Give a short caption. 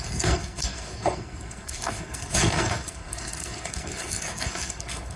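A few brief crinkles and rustles of the paper wrapping under a raw chicken breast as it is handled and trimmed with a knife.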